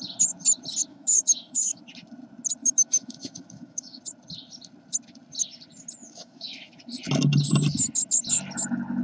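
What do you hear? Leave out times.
Blue tit nestlings begging: runs of rapid, very high-pitched cheeps.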